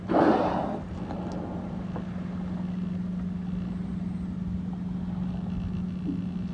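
A male orca's blow, one short breathy burst about half a second in, over the steady hum of an idling boat engine.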